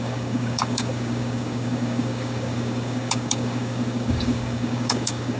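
A computer mouse double-clicking three times, each pair of sharp clicks about two seconds after the last, over a low steady hum.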